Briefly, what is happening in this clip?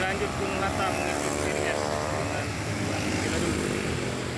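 Road traffic passing close by: motorcycles, cars and buses going past with steady engine and tyre noise, swelling as vehicles pass.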